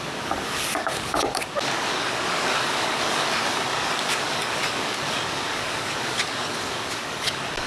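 Kitchen knife cutting pumpkin: a few sharp knocks of the blade on a wooden chopping board between about a half and one and a half seconds in, then a steady hiss while the flesh is sliced.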